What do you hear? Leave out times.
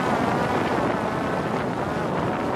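A Parrot Disco fixed-wing drone's electric motor and rear pusher propeller whine steadily, the pitch rising and falling a little with throttle changes, over a rush of wind.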